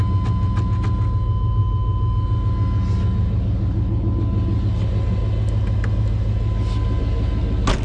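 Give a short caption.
A custom OBS Chevy pickup's engine idles with a steady deep rumble, just after being started.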